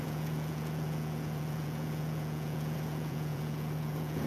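John Deere D105 riding mower's engine running at high throttle with its mower blades engaged and spinning: a steady hum of one unchanging pitch.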